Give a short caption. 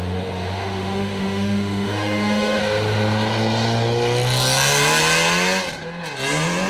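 Rally car engine revving hard, its pitch climbing and falling again and again as the car accelerates and brakes to warm its tyres and brakes.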